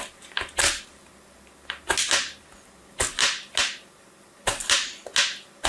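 A piece of dry soap being shaved across the blades of a plastic grater, making about ten crisp, crackly scraping strokes, several in quick pairs.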